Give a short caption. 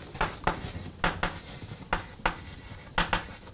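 Chalk writing on a blackboard: an irregular run of sharp taps and short scratches as words are written out.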